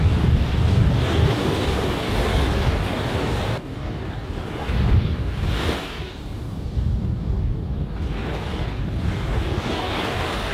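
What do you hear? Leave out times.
Sea waves breaking and washing over low rocks, with wind buffeting the microphone in a steady low rumble.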